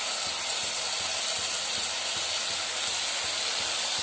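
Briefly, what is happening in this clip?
Chopped vegetables sizzling in hot oil in an aluminium pressure cooker while a wooden spatula stirs and scrapes them, with frequent light knocks against the pan.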